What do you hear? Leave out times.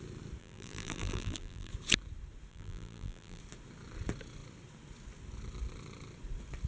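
Domestic cat purring steadily while being stroked, a low continuous rumble. A few brief sharper noises break in.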